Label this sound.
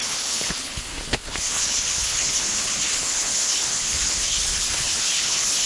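waterfall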